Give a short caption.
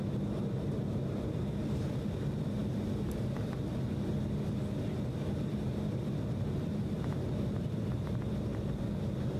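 Cabin noise inside an Embraer E190 taxiing, its two GE CF34-10E turbofans at low taxi power: a steady rushing drone with a constant low hum.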